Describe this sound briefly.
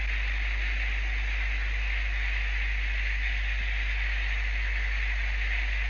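Boat engine running steadily with a deep, constant hum, under a loud hiss of wind and sea.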